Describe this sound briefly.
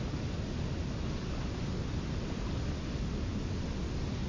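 A broad waterfall pouring over a rock ledge, with white water churning at its foot, heard close up: a steady, unbroken rush of water.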